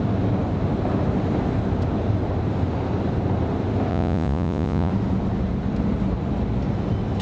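Steady low rumble and hiss of an underground metro station's air, with a faint even hum, and two sharp clicks near the end.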